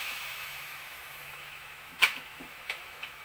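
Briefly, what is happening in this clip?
Plastic toy building bricks clicking as they are pressed together and knocked on the table.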